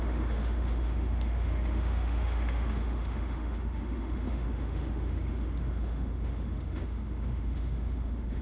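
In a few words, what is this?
truck engine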